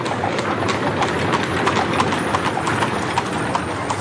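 A crowd on the move: a dense, irregular clatter of sharp steps on a hard street, several clacks a second, over a steady murmur.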